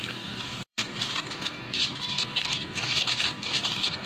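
Wooden pestle (ulekan) crushing and grinding chilies in a clay mortar (cobek): quick repeated scraping, crunching strokes, several a second, starting about a second in.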